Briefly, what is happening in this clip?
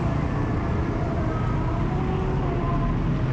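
Busy street traffic heard from a moving bicycle: motorbike and car engines running and passing, their pitch sliding up and down over a steady low rumble.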